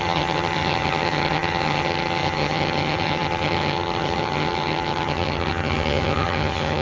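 Small electric pump running with a steady hum, slightly quieter towards the end.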